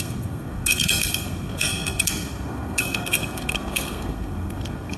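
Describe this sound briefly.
Metal parts of an IKEA Marius stool being handled during assembly: its tubular steel legs, bolts and a small flat metal spanner give irregular sharp clicks and metallic clinks against the plastic seat.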